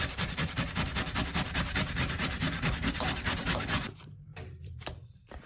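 An onion being grated on a handheld metal grater over a wooden bowl: fast, rhythmic rasping strokes, about six or seven a second. They stop about three and a half seconds in and are followed by fainter, scattered scrapes and knocks.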